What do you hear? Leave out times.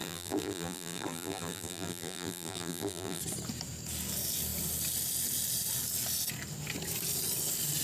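A handful of sharp clicks and knocks.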